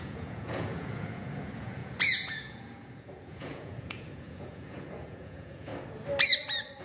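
Indian ringneck parakeet giving two short, loud, harsh squawks about four seconds apart, with a few faint clicks between them.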